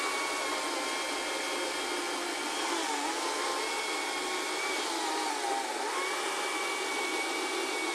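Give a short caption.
Greenworks Commercial Optimus OCS800 cordless electric chainsaw running a 56-inch bar and chain.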